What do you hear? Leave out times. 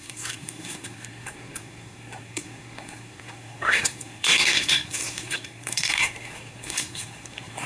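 Plastic slime tubs and lids being handled and opened while slime is squeezed out and dropped into a glass dish: irregular sharp clicks, crinkles and sticky crackles.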